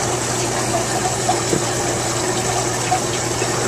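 Aquarium filter and air bubbler running: a steady rush of bubbling water over a constant low hum.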